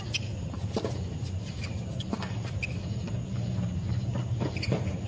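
Tennis ball struck back and forth with rackets in a rally: sharp single pops, the loudest about a second in and a few more later, over a steady low hum from the outdoor stadium.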